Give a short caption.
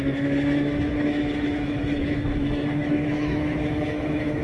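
BMW S1000RR inline-four engine running under way.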